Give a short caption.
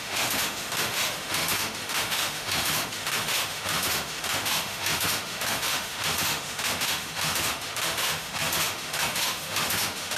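Saree loom weaving.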